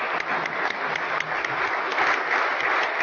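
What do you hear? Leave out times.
Theatre audience applauding steadily.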